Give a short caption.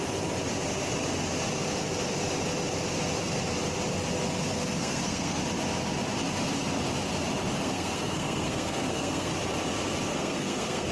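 Organic fertilizer pellet production line running: electric-motor-driven pellet mills and a screw conveyor making a loud, steady machine drone with a few faint steady whines mixed in.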